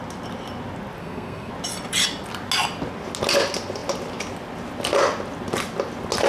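Sauce-coated chicken wings tossed in a stainless steel mixing bowl: the wings land against the metal with a wet clatter about six times, starting about one and a half seconds in.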